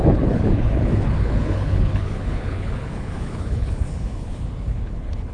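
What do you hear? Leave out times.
Road traffic on a city avenue.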